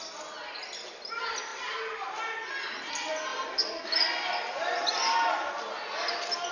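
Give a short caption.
A basketball being dribbled on a hardwood gym floor amid a steady mix of crowd chatter and shouting voices, echoing in a large gymnasium.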